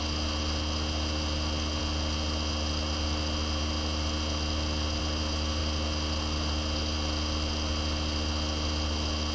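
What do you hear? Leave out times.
Dead air: a steady low electrical hum with a few faint higher steady tones over it, and nothing else.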